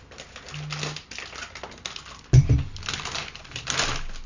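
Light clicking and tapping, with one heavy thump about two and a half seconds in.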